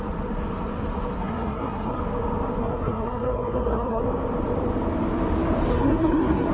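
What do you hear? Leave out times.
An SŽ Class 363 electric locomotive approaches and passes.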